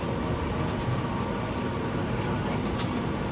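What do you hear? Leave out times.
Steady engine and road noise of a moving long-distance bus, a continuous rumble with no break.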